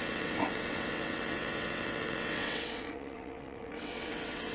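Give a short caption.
Power-assisted engraving handpiece buzzing steadily as its graver cuts into a pewter chalice.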